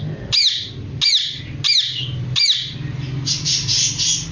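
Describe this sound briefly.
Indian ringneck parakeets squawking: harsh, high-pitched calls in quick runs of several at a time, repeated again and again with short pauses between the runs.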